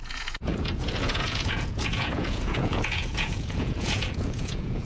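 Small anchor's chain rattling and clattering against the boat deck as it is handled, with wind buffeting the microphone.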